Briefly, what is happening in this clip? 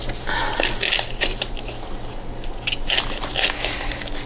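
Clip-on microphone rustling against clothing as the wearer moves and settles: scattered crinkly clicks and rubbing.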